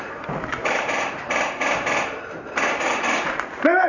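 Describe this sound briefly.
A player runs in airsoft gear: footsteps and equipment rustling and knocking.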